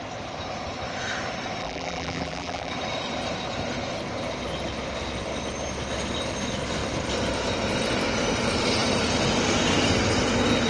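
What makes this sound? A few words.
diesel locomotive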